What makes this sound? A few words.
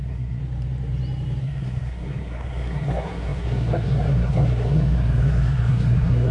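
engine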